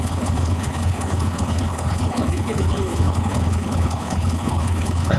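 A vintage cycle car's engine idling steadily, with a low hum and a fast, even ticking. It cuts off suddenly near the end.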